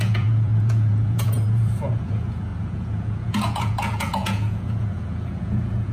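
Kitchen utensils clinking and scraping against dishes and pots in a few short clusters, over a steady low hum.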